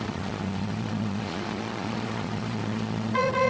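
Automatic bus wash running: a steady mechanical hum with a hiss over it. About three seconds in, a single short horn beep sounds.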